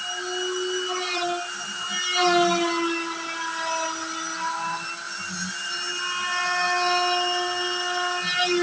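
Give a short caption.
Trim-router spindle of a DIY CNC router whining steadily as its bit carves an MDF panel.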